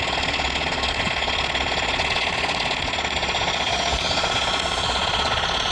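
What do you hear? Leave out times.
Steady, rapid crackling buzz of electric arcs, dense and unbroken.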